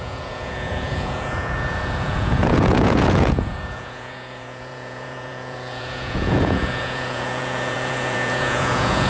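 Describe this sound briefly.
Echo PB-2620 handheld leaf blower's small two-stroke engine running steadily.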